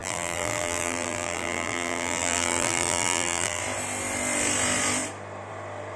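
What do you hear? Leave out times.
An electric motor runs steadily with an abrasive disc on its shaft.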